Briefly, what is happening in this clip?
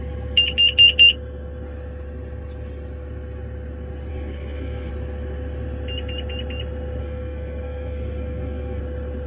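FireAngel carbon monoxide alarm sounding its pattern of four rapid high beeps.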